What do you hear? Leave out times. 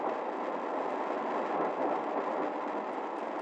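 Sangean ATS-909X2 shortwave radio's speaker giving out a steady hiss of static as it is tuned in AM mode across the 20-metre amateur band near 14.2 MHz, with no voice coming through.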